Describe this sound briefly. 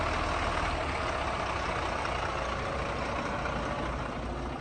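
A bus's rear-mounted diesel engine idling steadily.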